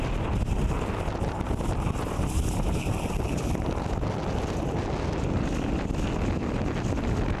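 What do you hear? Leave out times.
Wind buffeting the microphone in a steady rumble, over the distant drone of a Boeing-Stearman Model 75 biplane's radial engine in flight.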